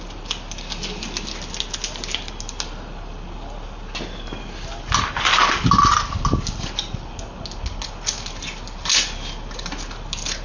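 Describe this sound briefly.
Hand-work handling noises: scattered light clicks and taps.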